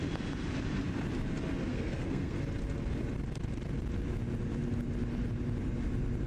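MD-80 jetliner's rear-mounted Pratt & Whitney JT8D engines running, heard from inside the aircraft as it rolls on the runway: a loud, steady rumble and rush, with a faint steady hum that comes in about four and a half seconds in.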